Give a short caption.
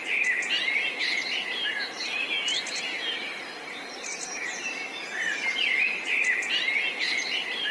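Small birds chirping and singing, many short rising and falling calls over a faint steady hiss.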